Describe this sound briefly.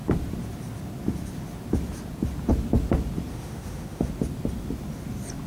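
Marker pen writing on a whiteboard: a string of short, irregular strokes and ticks as letters are drawn, with the pen tip tapping the board between them.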